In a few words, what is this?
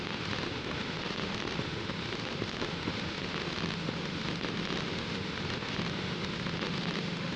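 film noise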